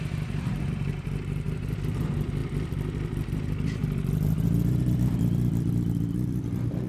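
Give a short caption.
Classic air-cooled racing superbike engines with open racing exhausts, freshly started in the pits.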